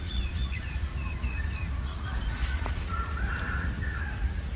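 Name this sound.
rooster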